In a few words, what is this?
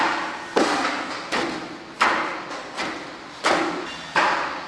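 wooden dummy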